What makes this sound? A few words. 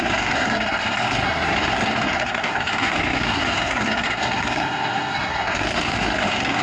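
tractor engine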